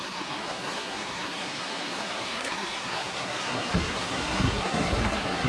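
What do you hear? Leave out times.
Rushing water of a small river riffle as a kayak runs down a shallow chute.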